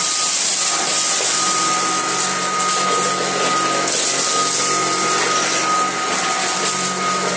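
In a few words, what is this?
vacuum cleaner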